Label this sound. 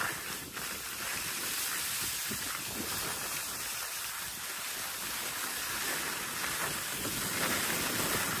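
skis on snow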